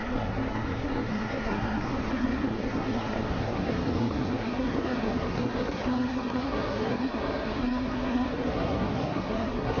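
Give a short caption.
A train at the station gives a steady whine of several high tones over its running noise.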